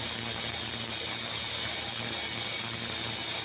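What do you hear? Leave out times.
Handheld fiber laser welder firing along a steel sheet corner joint: a steady hiss with a few faint clicks, over the steady low hum of the welding machine.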